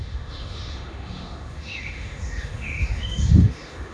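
Songbirds chirping with short gliding whistled calls over a steady low rumble, with a brief low bump about three and a half seconds in and a softer one just after.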